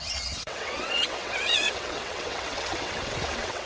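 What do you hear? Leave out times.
Shallow, muddy stream water running and splashing steadily.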